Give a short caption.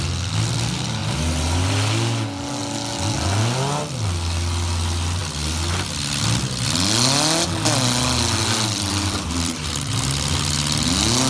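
Several demolition-derby cars' engines revving hard at once, loud and without a break, their revs rising and falling over and over as they push against each other.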